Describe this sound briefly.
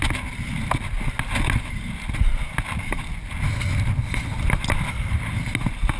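Footsteps and shoe scuffs on a stone roof ridge and clay tiles.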